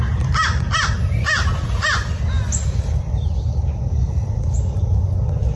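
A crow cawing four times, about half a second apart, each call a short harsh arched note.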